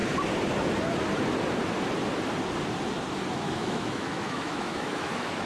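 Sea surf washing up a sandy beach: a steady, loud rush of breaking waves.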